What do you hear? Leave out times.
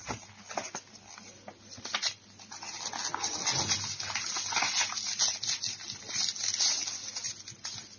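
Smartphone packaging being handled: cardboard box parts sliding and knocking, with a paper leaflet and plastic film rustling and crinkling in irregular bursts. A faint steady low hum runs underneath.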